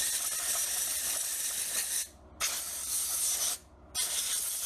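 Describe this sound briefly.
Compressed-air blow gun blasting air in loud hissing bursts to blow dust out of the generator's air-cleaner foam.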